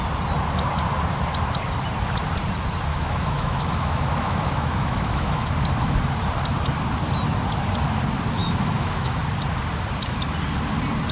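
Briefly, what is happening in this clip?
Open-air field ambience: a steady low rumble with a scatter of faint, irregular high ticks.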